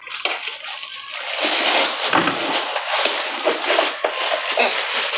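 Thin plastic bag crinkling and rustling as it is pulled off a blender's motor base, with small crackles throughout.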